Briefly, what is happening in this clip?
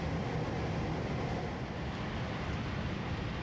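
JR West 521 series electric train running at speed through a long rail tunnel, heard from inside the train: a loud, steady rumble of wheels on rails.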